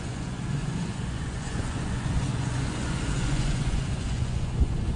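Steady low rumble of background traffic.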